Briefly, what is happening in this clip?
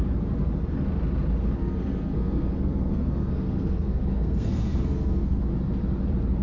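Mercedes-Benz O500LE city bus heard from inside the cabin while under way: a steady low engine and road rumble.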